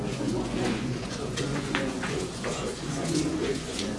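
Indistinct low chatter of several people talking among themselves in a meeting room, with a few light clicks and knocks in the middle.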